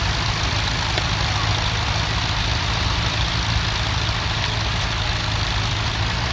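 Vintage tractor engine running steadily as it pulls a plough through the soil, with a steady hiss over it.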